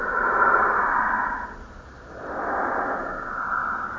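Two slow swells of breathy, whooshing noise, the first rising and fading over the opening second and a half, the second building again about halfway through.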